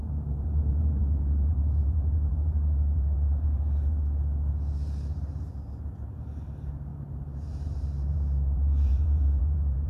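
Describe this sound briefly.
Two large brindle guardian dogs, a Boerboel and a Serbian Defense Dog, play-wrestling with deep, continuous growling that swells and eases.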